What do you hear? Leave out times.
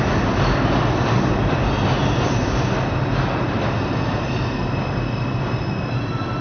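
Ten-car Bombardier R142 subway train pulling into an underground station and braking to a stop, a loud steady rumble of wheels on rail.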